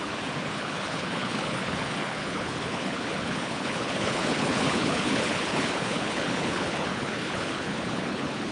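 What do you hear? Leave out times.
Sea surf breaking against rocks.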